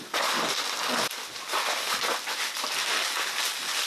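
Bubble wrap and packing rustling and crinkling as hands dig through a cardboard box, loudest in the first second or so, then softer rummaging.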